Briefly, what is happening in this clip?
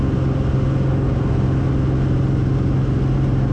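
A 1957 Cessna 180's six-cylinder Continental O-470 engine and propeller running at full climb power just after takeoff: a steady, unchanging low drone.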